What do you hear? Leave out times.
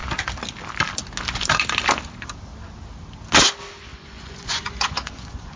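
Pneumatic framing nailer firing nails into lumber floor joists.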